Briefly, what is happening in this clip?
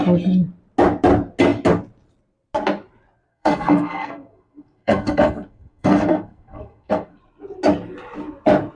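A metal spoon scraping and knocking inside a metal cooking pot as thick cooked rice is stirred.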